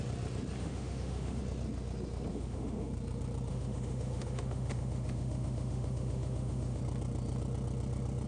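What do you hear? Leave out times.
Subaru Impreza WRX Type RA's turbocharged EJ20 flat-four engine idling steadily.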